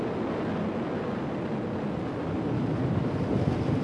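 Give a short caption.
Atlas V 531 rocket climbing after liftoff.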